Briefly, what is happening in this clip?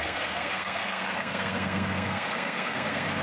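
Kubota rice combine harvester running steadily while cutting rice: engine and machinery noise with a steady hum and a thin high whine over it.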